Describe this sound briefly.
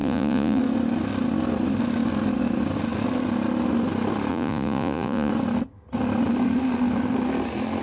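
Cordless battery saw with a jigsaw-style reciprocating blade running steadily as it cuts through a hard wooden 4x6 beam.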